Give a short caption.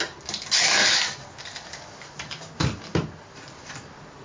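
Irregular clicks, taps and light rattles of plastic and metal laptop parts as a Dell Inspiron 1545's motherboard is worked loose and lifted out of its chassis.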